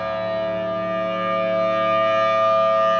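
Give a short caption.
Federal Signal Thunderbolt 1000T outdoor warning siren sounding a steady tone at an unchanging pitch. Its horn rotates, so the sound swells and fades slowly.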